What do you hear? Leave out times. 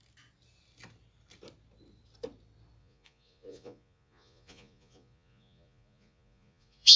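Female ultramarine grosbeak (azulão) calling in a cage.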